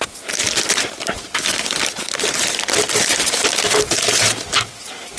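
Clear plastic packaging of a new timing belt crinkling and rustling in irregular bursts as it is opened by hand.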